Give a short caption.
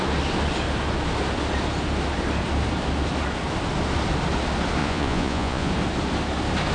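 Rollover car wash gantry working over a pickup truck: spinning soft-cloth brushes and water spray make a loud, steady rushing noise over a low machine hum. The hiss changes in tone a few times as the sprays shift.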